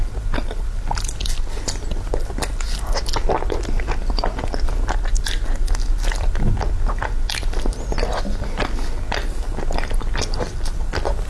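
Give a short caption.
Close-up crunching and chewing of frozen matcha ice, with dense, irregular sharp cracks as the ice breaks between the teeth.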